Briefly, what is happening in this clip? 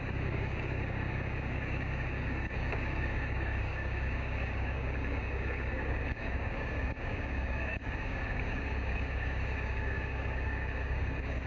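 Tamar-class lifeboat's twin diesel engines running steadily underway, with wash and wind rushing over the open stern deck.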